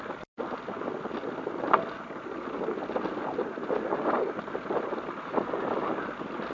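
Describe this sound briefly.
Bicycle rattling and knocking as it rolls over a bumpy dirt track.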